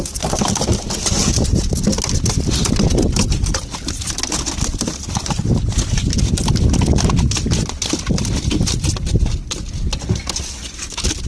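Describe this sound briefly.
A freshly landed mahi-mahi thrashing on a boat deck.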